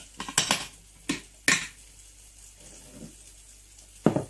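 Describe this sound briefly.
A spoon clinks against dishes several times.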